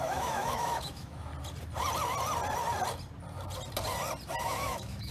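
Electric drive of an RC rock crawler whining in short stop-start bursts, the pitch wavering as the throttle is feathered. There are four bursts.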